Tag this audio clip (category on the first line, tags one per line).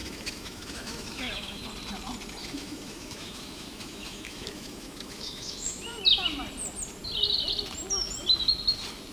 Soundscapes > Nature
artistic-intervention
nature
Dendrophone
field-recording
alice-holt-forest
natural-soundscape
weather-data
soundscape
sound-installation
data-to-sound